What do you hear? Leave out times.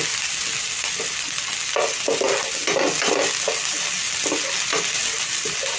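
Ginger and sliced onion sizzling as they sauté in hot oil in a nonstick frying pan. A wooden spatula stirs them, scraping and knocking against the pan many times.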